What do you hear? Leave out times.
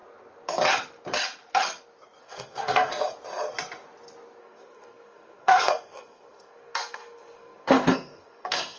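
Metal spatula and spoon scraping and knocking against a nonstick frying pan and a bowl, in irregular clusters of clatter with short pauses between them.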